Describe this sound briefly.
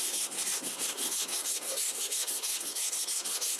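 Tosa-style multipurpose kitchen knife being sharpened on a wet whetstone.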